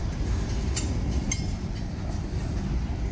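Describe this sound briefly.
CSX freight cars (covered hoppers and tank cars) rolling past at a grade crossing: a steady, loud rumble of wheels on rail, with irregular sharp clicks and clanks and brief high-pitched wheel squeals now and then.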